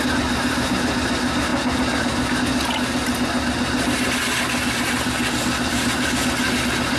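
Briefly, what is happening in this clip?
Motor-driven potter's wheel running steadily under a pot being thrown, a constant even hum that holds one pitch throughout.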